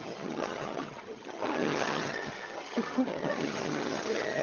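Water splashing and sloshing as an elephant wades through a shallow river, growing louder about two seconds in.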